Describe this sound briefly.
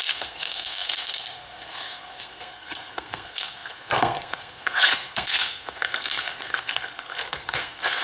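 Clear plastic shrink-wrap being torn and crinkled off sealed basketball trading card boxes, in irregular bursts with a few sharp rips.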